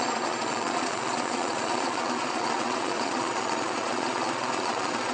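Small 4x6 horizontal metal-cutting bandsaw running free without cutting: a steady hum of the motor and the blade running around its wheels, with a faint high whine. It is running so that the blade tracking on the bottom wheel can be checked.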